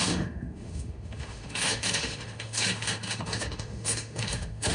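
Aluminium solar-rail splice bracket being slid along the rail and fitted with its bolt: metal clinks, knocks and scrapes. There is a sharp knock just after the start and another near the end.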